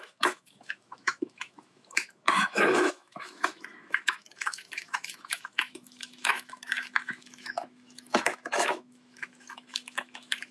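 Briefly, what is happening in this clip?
Giant shrimp being peeled by hand, the shells cracking and tearing: a run of many short crackling clicks.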